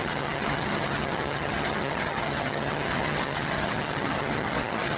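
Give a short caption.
Steady rushing of the whitewater in the Eisbach's standing river wave, fast water pouring over the step and breaking.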